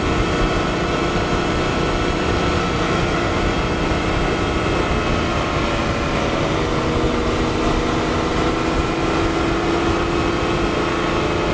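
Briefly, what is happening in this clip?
Twin-turbo BMW engine, heard through a microphone in the engine bay, running at a steady cruise.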